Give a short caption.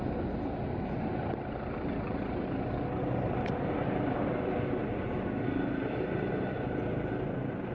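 Medical helicopter coming in low to land, its rotor and turbine making a loud, steady sound.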